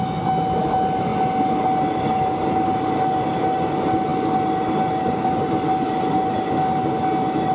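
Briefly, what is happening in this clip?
Railway level-crossing warning alarm sounding without a break on one steady high tone, while an electric commuter train runs through the crossing with a rolling rumble underneath.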